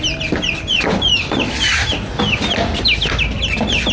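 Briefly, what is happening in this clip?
Young chickens peeping.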